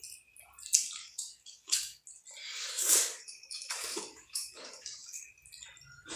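Wet squishing of rice and chicken curry being mixed and squeezed together by hand on a plate, in short irregular bursts, along with mouth sounds of chewing a mouthful.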